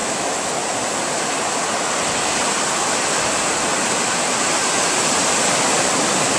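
Ocean surf breaking and washing up a sandy beach: a steady hiss of waves and foam with no separate crashes standing out.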